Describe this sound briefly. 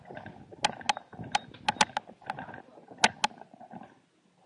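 Crowd chatter of a busy pedestrian street market.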